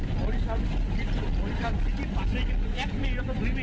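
Loud, steady low rumble of a bus's engine and road noise heard from inside the cabin, with voices over it.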